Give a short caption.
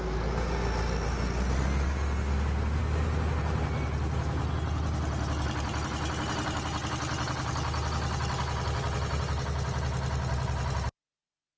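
Terex TS-24 twin-engine scraper's diesel engines running, a loud, steady heavy drone with a faint high whine that rises and falls.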